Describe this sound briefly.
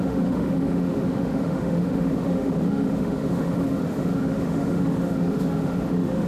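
Excavator's diesel engine running at a steady speed, heard from inside the operator's cab.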